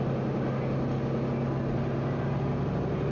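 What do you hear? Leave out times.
Cummins ISL inline-six diesel engine of a Bustech ADi bus, heard from inside the rear of the passenger cabin, running steadily under way with an even drone.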